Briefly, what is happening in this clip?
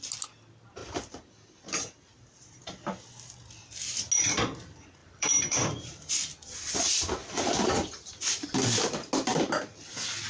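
Dishes and kitchenware clinking and clattering at irregular intervals as they are set into a dishwasher's racks, a few of the clinks ringing briefly.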